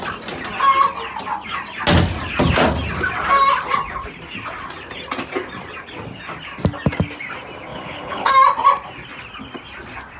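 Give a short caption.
A flock of white chickens clucking and calling continuously in short repeated notes.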